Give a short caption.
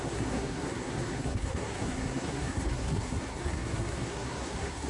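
Uneven low rumble of outdoor background noise.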